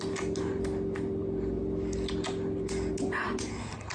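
Light, irregular taps and clicks of hands on a stone countertop, over a steady electrical hum that cuts out about three and a half seconds in.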